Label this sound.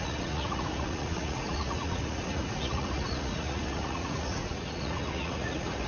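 birds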